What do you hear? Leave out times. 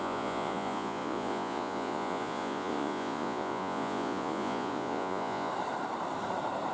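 Rapid electric commuter train running through the station at speed without stopping, its wheels on the rails making a loud rushing rumble.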